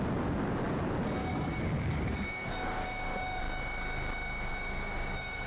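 Power tilt-and-slide sunroof of a 2008 Ford Focus run by its electric motor: a low rumble for the first two seconds or so, then a steady motor whine that stops just before the end.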